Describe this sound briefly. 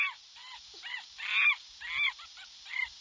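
Monkey calls played by the Animal 4D+ augmented-reality app.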